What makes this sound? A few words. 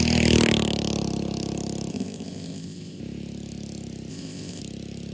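go-kart engine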